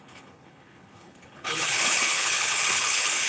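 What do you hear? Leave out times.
A few light clicks as a handheld electric drill with a Forstner bit is set on the plywood.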